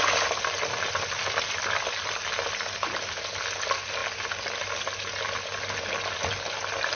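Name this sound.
frying food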